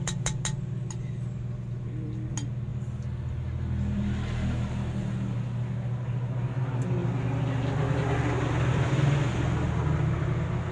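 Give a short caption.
Steady low drone of an engine running nearby.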